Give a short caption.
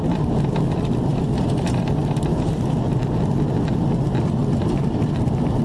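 Steady low roar inside the cabin of an Airbus A330-300 with GE CF6 turbofans during descent: engine and airflow noise heard beside the wing. It does not change in level.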